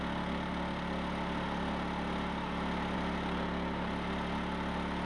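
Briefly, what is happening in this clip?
Honda EU2000 inverter generator's single-cylinder four-stroke engine running steadily on gas through a conversion kit, at a constant speed, with its side cover off.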